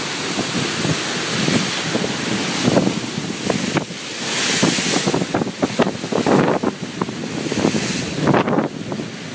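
Ocean surf with wind buffeting the microphone, and a louder hissing rush of water about four and a half seconds in.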